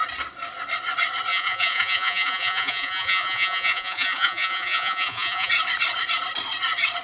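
Wire whisk beating briskly in a saucepan of warm liquid custard base, with rapid, even strokes of the wires scraping and clinking against the pan as cold liquid cream is whisked in. One louder clink comes near the end, and the sound cuts off suddenly just before the end.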